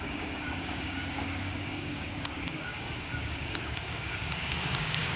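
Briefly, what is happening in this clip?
Heavy Mercedes-Benz truck's diesel engine running steadily as the truck wades through deep floodwater, with the water rushing around it, growing slowly louder as it nears.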